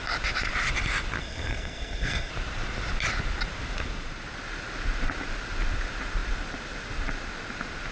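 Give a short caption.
Scattered knocks, clicks and thumps from movement on a wooden treehouse deck, with camera handling noise, over a steady high-pitched drone.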